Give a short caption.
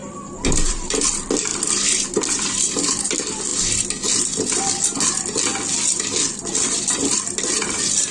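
A wooden spatula stirring dry popcorn kernels in oil and salt in a metal pressure cooker pot, the hard kernels rattling and scraping against the pan.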